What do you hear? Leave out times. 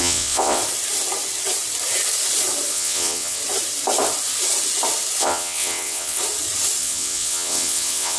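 Chicken and chopped vegetables sizzling in a little oil in a pan on a gas stove, stirred with a spatula.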